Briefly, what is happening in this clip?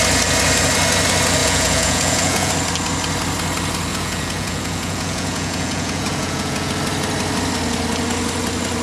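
GM 6.2-litre L92 Vortec V8 idling steadily.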